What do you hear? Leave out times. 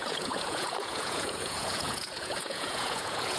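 Water splashing and swishing around a 1999 Dagger Redline whitewater kayak as it is paddled, with irregular small splashes from the paddle blades dipping in.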